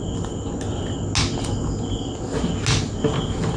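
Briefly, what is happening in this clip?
Small plastic surprise-egg capsule clicking as it is pried and twisted by hand to open it: half a dozen sharp, scattered clicks.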